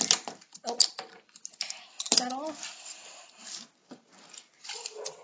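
Several plastic Sharpie paint markers clicking and clattering against each other as they are shuffled by hand on a sketchbook page: a run of short, uneven clicks.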